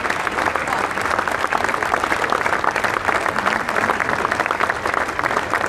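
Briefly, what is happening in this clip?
Large stadium crowd applauding: many hands clapping in a dense, steady patter.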